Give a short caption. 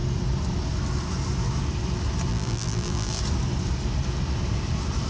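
Steady low rumble of a car engine running at idle, heard from inside the car's cabin.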